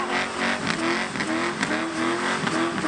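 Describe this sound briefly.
Drift car engine held at high revs while the car spins in circles, the pitch repeatedly dropping and snapping back up against the rev limiter. Tyres spin under it with a steady hiss.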